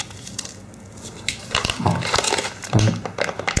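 A plastic packaging bag crinkling and crackling in the hands as it is handled and opened. It comes in irregular small crackles from about one and a half seconds in.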